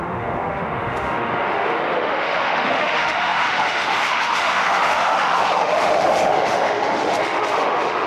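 A pair of F-4 Phantom II jet fighters taking off and climbing away, their J79 turbojet engines making loud, continuous jet noise at take-off power. The noise grows a little louder past the middle as the jets climb out.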